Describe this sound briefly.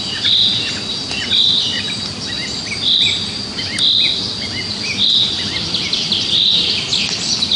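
Nature ambience of birds and insects.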